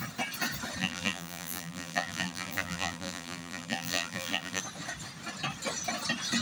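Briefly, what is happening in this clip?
A freight train of oil tank wagons rolling past, with the wheels clicking and knocking irregularly over the rail joints above a steady rumble.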